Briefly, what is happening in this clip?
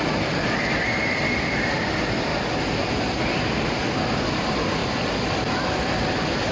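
Steady rushing and splashing of water from play-pool spray jets and toy water cannons.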